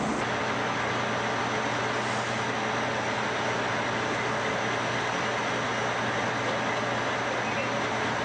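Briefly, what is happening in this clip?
Steady, loud engine drone with a low hum and a broad hiss over it, like emergency vehicles running at a fire scene.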